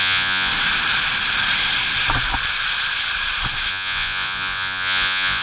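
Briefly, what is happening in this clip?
Steady rush of wind and road noise from a motorcycle riding along a rain-wet road.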